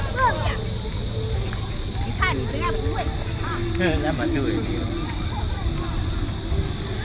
Bali Dist., New Taipei City - Walking along the river
Cicadas cry, Marina Park holiday, hot weather, Vendors selling ice cream
Sony PCM D50+ Soundman OKM II